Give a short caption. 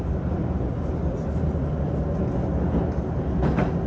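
Moscow Metro 'Moskva 2020' (81-775 series) train running at speed through the tunnel, heard from inside the car. A steady, loud rumble of wheels and running gear.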